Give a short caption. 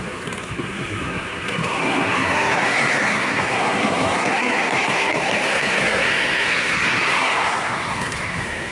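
Wind noise on a phone's microphone while riding a bicycle along a roadside path.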